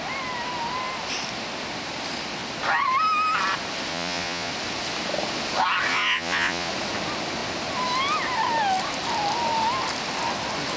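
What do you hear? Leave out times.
Elephant seals calling in short, scattered bursts, some harsh and some wavering up and down in pitch, over a steady hiss of surf.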